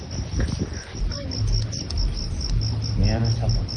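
Crickets chirping: a steady, evenly pulsed high-pitched trill. A brief faint voice comes in a little over three seconds in.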